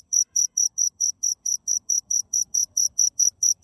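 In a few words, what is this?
cricket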